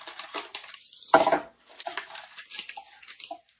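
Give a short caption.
Handling noises as a fiberglass cowl is unwrapped: packing material rustling and crinkling.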